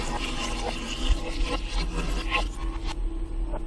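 Dyed water poured from a glass into a stainless steel sink, splashing faintly, cutting off about three seconds in. A steady low hum underneath.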